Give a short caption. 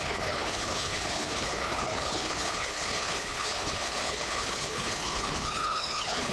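Hydraulic excavator running steadily while its scrap-shear attachment pushes a steam locomotive's tender along the rails.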